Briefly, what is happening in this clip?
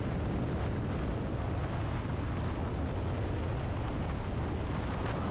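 Wind rushing over an outside-mounted camera microphone on a light airplane, with the piston engine and propeller droning underneath.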